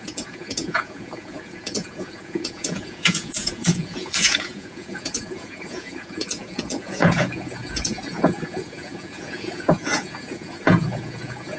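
Scattered, irregular clicks and taps of a computer keyboard and mouse as a countdown timer is set, with a couple of louder knocks about six and a half and ten and a half seconds in.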